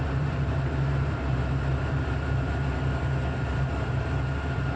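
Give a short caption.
Mobile crane's diesel engine droning steadily with road and wind noise, heard inside its cab while cruising on a highway.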